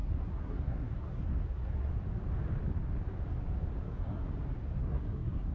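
Wind rushing over the camera's microphone in flight under a tandem paraglider: a loud, steady low rumble with no voices.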